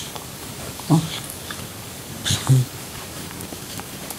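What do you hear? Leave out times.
Small terrier waking and stretching in its bed, giving a few short, low grunts.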